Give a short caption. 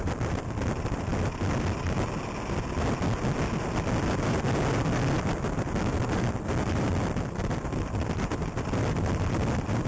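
Wind buffeting the microphone of a moped under way, with engine and road noise mixed underneath.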